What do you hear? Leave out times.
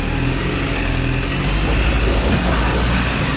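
Isuzu NPS truck's four-cylinder turbo-diesel engine running at low revs as the truck crawls over rocks, with a few knocks from the tyres and running gear on stone.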